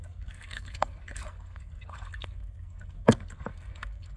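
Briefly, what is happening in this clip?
Hands sloshing and groping through shallow muddy water, with small splashes and trickles, feeling for fish in the mud. Scattered sharp taps and knocks cut through, a few of them louder, over a steady low rumble.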